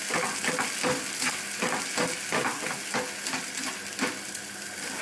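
Omelette egg mix sizzling in butter in a small Teflon frying pan over high heat, with a spatula scraping and knocking against the pan about two to three times a second as the setting egg is moved around. The strokes thin out near the end.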